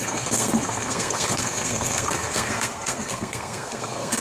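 Fish frying in hot oil in a pan over a wood-fired clay stove, spitting with irregular sharp pops and crackles, with a steady high insect chirping behind.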